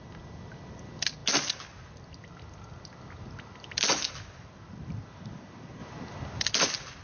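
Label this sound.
BB pistol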